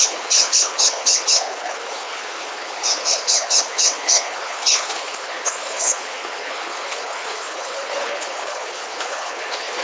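A small bird chirping outdoors in two quick runs of short high chirps, about three a second, with a sharper call just past the middle, over a faint steady hiss.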